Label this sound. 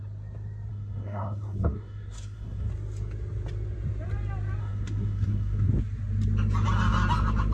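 horse hooves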